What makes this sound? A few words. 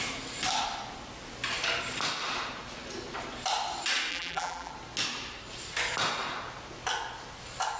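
tapping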